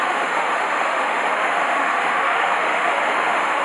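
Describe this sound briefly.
Motorcycle riding at a steady pace, heard from an onboard camera: a constant rush of wind and engine noise with no clear revving or gear changes.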